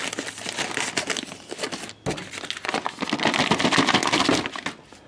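Plastic wrapping and paper sheets crinkling and rustling as they are handled, a dense crackle that dies down about four and a half seconds in.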